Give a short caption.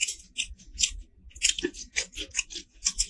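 Close-up eating sounds.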